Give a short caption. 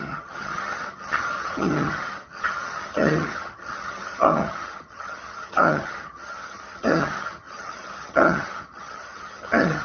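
A man breathing out hard with each rep of a fast bench-press burnout set.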